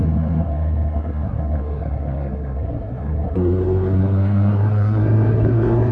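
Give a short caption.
2024 Triumph Rocket 3 GT's 2.5-litre inline-three engine and exhaust, heard from the rider's seat while cruising at a steady note.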